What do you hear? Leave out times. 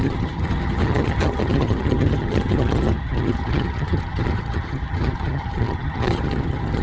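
Wind rushing over the microphone of a camera on a moving road bike, a steady loud rumble.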